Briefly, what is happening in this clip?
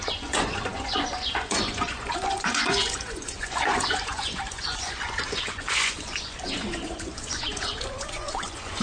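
Tap water running and splashing as a metal samovar is rinsed, poured out and refilled, with frequent sharp knocks and clanks as the samovar is handled.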